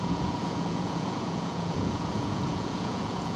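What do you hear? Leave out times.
Rain falling, a steady even hiss, with a low hum that comes and goes underneath and a faint steady high tone.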